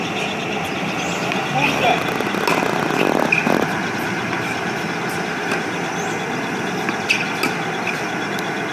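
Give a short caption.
Outdoor court ambience: a steady background of traffic noise with people talking now and then, and a few short sharp knocks of tennis balls being struck.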